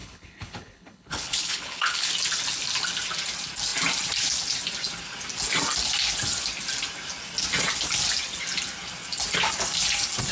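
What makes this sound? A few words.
faucet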